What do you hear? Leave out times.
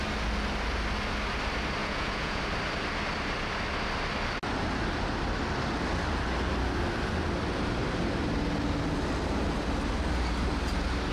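Steady road traffic noise on a busy city street: a constant, even hum of passing vehicles and engines, with no siren.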